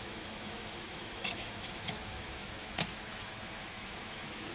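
Light clicks and taps of tweezers working at the display connectors inside an opened iPad Air 2: a few short clicks about one and a half seconds in, the sharpest one about three seconds in, and a few lighter ones after.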